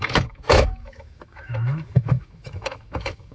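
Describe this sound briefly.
Plastic retaining clips of a BMW F11's centre-console gear-selector trim panel snapping loose as the panel is pried up with a plastic trim tool.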